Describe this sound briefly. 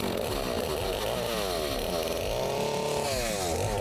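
Two-stroke gasoline chainsaw running unloaded, its engine speed falling and rising several times.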